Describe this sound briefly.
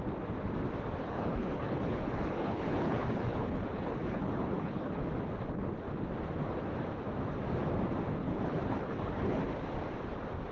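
Wind rushing over the microphone: a steady, even rumbling noise with no distinct events, as from air streaming past a camera on a moving mountain bike.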